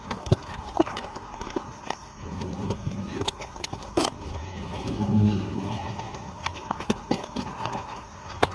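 Manual tire changer being worked: the steel mount bar is levered around a steel wheel rim, forcing the tire bead on, with irregular metal clanks and clicks. Two low drawn-out sounds come in, about 2.5 and 5.1 seconds in.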